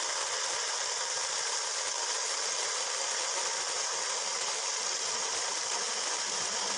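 Battery-powered 12 V mini chainsaw with a 6-inch bar and carbon-steel chain cutting through a dry branch, giving a steady high-pitched buzz.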